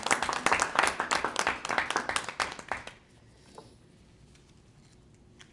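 A small group applauding with brisk hand claps, which die away about three seconds in, leaving a quiet room.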